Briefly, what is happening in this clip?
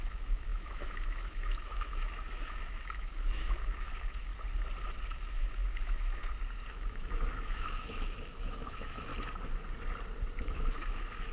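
Water lapping and splashing against the bow of an inflatable packraft as it is paddled across rippled water, over a steady low rumble.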